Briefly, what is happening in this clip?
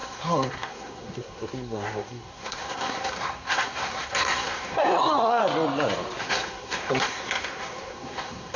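Stiga Play Off table hockey game in play: a fast, irregular run of clicks and clacks from the rods being pushed and twisted, the plastic players striking the puck, and the puck knocking against the boards.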